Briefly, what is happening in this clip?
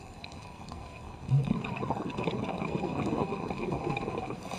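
Scuba diver breathing through a regulator, recorded underwater: a short hiss of air on each inhale.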